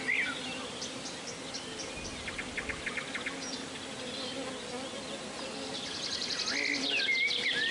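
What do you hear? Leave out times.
A flying insect buzzing with a steady low hum.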